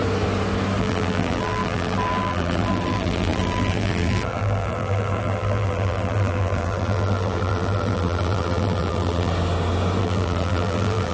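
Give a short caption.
Heavy diesel engine of earthmoving machinery running steadily with a deep hum.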